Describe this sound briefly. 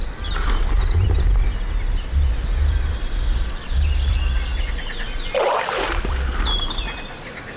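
Riverside outdoor ambience with songbirds chirping and singing throughout.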